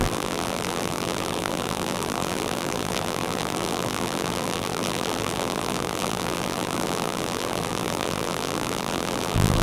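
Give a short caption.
Heavy rain falling steadily, with thunder.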